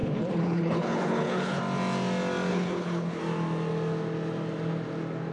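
BMW M3 E30 DTM race car's naturally aspirated four-cylinder engine at speed: rising revs break off just after the start, then the engine holds a steady note that fades away near the end.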